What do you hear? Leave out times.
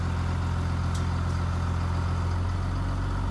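Crane truck's engine running steadily.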